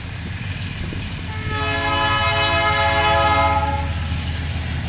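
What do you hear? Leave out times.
GE C-26 diesel locomotives of an approaching empty freight train: a low engine rumble that grows louder.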